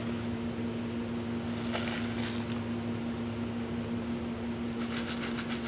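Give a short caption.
A steady mechanical hum with two even pitches and a light hiss.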